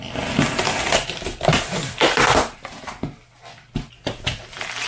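A utility knife slitting the clear packing tape along a cardboard box's seam, then the cardboard flaps being pulled open with scraping and crinkling, loudest a little over two seconds in. A sharp click about four seconds in.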